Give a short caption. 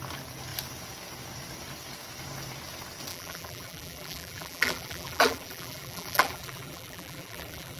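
Metal spatula stirring pancit bato noodles in a metal wok of simmering broth.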